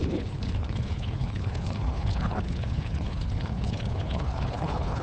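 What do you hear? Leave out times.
Large fire burning: a steady low rumble of flames with scattered crackles and pops throughout.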